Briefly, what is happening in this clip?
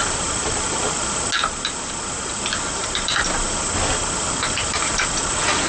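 Steady high-pitched insect chorus, like crickets, with scattered sharp knocks and clicks of equipment being handled.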